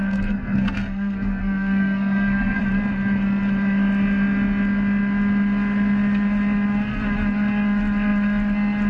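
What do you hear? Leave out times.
Dodge Neon race car's four-cylinder engine pulling hard at high revs, heard from inside the caged cabin, its pitch climbing slowly and steadily through one long stretch of throttle.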